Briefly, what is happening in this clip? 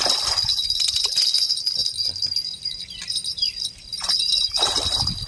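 Wind rumbling on the microphone under a steady high-pitched ringing, with two noisy surges of water splashing as a hooked carp is played on a spinning rod toward a landing net.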